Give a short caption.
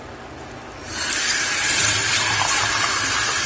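Kitchen tap running into a plastic strainer of rice in a stainless steel sink, the water splashing through the grains as the rice is rinsed to wash off its starch.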